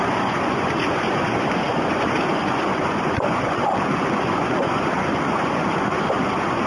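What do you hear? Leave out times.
Steady rush of a shallow rocky stream, with a few light clicks and knocks.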